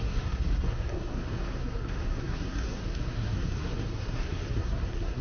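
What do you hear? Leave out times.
Steady low rumble of road traffic and moving air heard while riding a bicycle, with a few faint clicks.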